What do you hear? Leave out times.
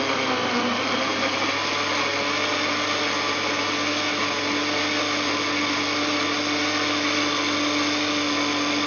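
Electric countertop blender switched on, its motor running steadily as it blends a banana milkshake.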